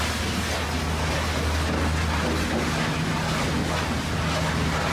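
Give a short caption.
Steady low mechanical hum under a constant hiss, with no sharp strokes or clicks.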